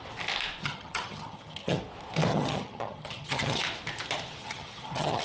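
Large cardboard shipping box being opened by hand: flaps and a side panel pulled and folded back, with scraping rustles of cardboard and a series of dull thumps and knocks.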